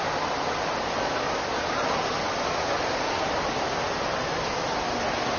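Steady hubbub of a large crowd in a big indoor hall, many voices blended into an even wash with no single voice standing out.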